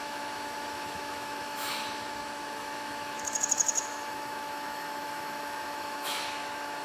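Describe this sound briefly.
Grey wagtail singing.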